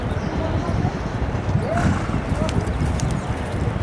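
Racehorse galloping on a dirt track: hoofbeats heard under heavy wind noise on the microphone.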